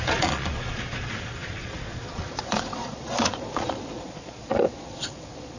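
A handful of faint, sharp clicks and knocks as a landing net and a just-caught smallmouth bass are handled on a fishing boat's deck, the loudest about two and a half and four and a half seconds in.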